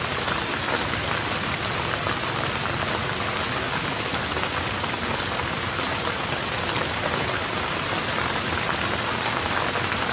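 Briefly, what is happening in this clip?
Heavy rain falling steadily, a dense, even hiss that does not let up.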